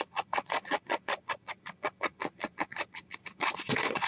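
Ink blending tool with a foam pad scrubbed rapidly against the edge of a paper piece, applying Distress Ink: a fast, even run of short rubbing strokes, about seven a second. A sharper knock comes near the end as the strokes stop.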